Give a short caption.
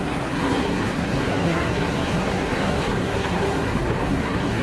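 BNSF double-stack intermodal container train's well cars rolling past at steady speed: a continuous rumble of steel wheels on rail with wheel clatter.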